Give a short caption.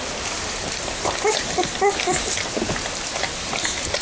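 Puppies under three weeks old squeaking and whimpering.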